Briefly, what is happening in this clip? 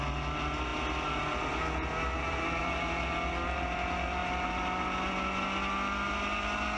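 Onboard sound of a Spec Racer Ford GEN3's four-cylinder engine running at high revs, with wind rush over the open cockpit.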